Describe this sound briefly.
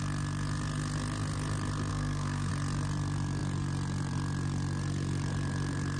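Dune buggy engine running steadily while the buggy is driven, a constant drone whose pitch barely changes.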